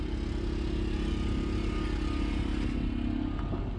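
Small portable generator running steadily, a constant engine hum, powering the mini-split air conditioner. A couple of light clicks near the end.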